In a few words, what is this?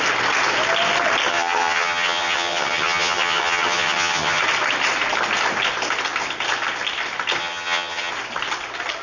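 applause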